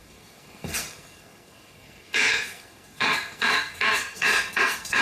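Kitchen knife chopping through a cucumber on a wooden cutting board: a single knock about a second in, then a loud chop, then a quick run of six chops, about three a second.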